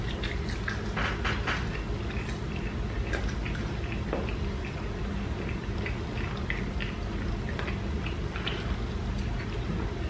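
A man chewing food close to the microphone, with many small wet mouth clicks and smacks and the odd light click of a plastic fork in the food, over a steady low hum.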